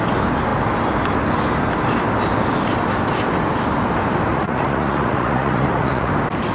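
Steady outdoor city street noise: a constant rushing hum with a few faint light ticks.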